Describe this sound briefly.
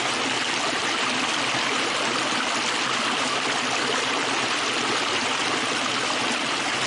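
Small rocky stream spilling over a low ledge between stones: a steady rush and trickle of running water.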